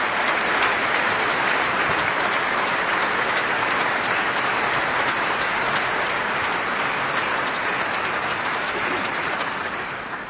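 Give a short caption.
Audience applauding: a few first claps.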